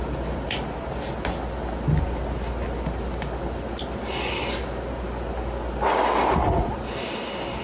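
A man breathing hard while doing push-ups, with one loud, forceful exhale about six seconds in and a few faint taps, over a steady low hum.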